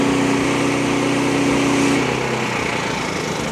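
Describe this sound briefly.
The Frontier OS23 sawmill's 10 hp Briggs & Stratton engine runs steadily as the band blade saws through a black cherry log.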